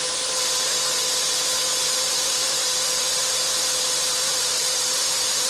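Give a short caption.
Iscar EFSI-E44 solid-carbide endmill slot milling metal in a CNC machining centre: a loud, steady cutting hiss over a steady multi-pitched machine whine.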